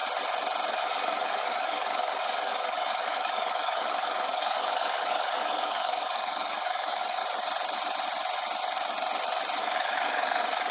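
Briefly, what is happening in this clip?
Singer 2263 electric sewing machine stitching.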